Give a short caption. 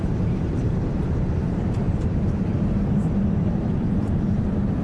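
Steady rumble of an airliner's jet engines and rushing air, heard inside the passenger cabin.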